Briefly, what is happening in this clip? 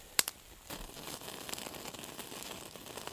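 Steak sizzling on a wire grill over a campfire, with the wood crackling and sharp pops.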